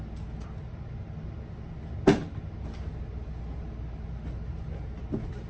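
A steady low rumble of room noise, with one sharp, loud thump about two seconds in as a person drops onto a leather couch, and a smaller knock near the end.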